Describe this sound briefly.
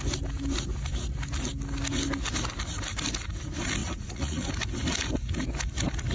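Hand writing on paper: quick, irregular scratchy strokes of a pen tip across the sheet as lettering is written out.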